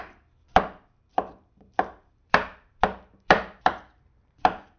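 Kitchen knife slicing through avocado and knocking on a wooden end-grain cutting board: about ten sharp chops, roughly one every half second.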